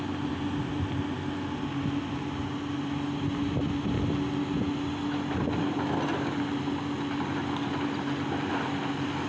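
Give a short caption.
Komatsu PC200 hydraulic excavator's diesel engine running under working load as the boom and bucket swing, with a steady whine held throughout.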